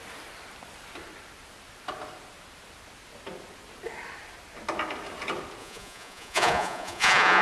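Light clinks of a long pry bar against a Corvette's front suspension, then near the end a loud sudden metal pop as the joint lets go under the load of the compressed coil spring.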